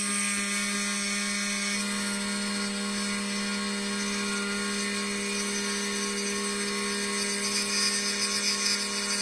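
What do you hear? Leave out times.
Milling spindle running a 3 mm end mill that is plunge-cutting a keyway into the bore of a small bevel gear. A steady whine runs throughout under the cutting noise.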